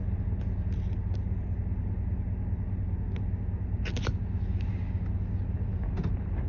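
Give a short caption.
Vehicle engine and road noise heard from inside the cab while driving slowly.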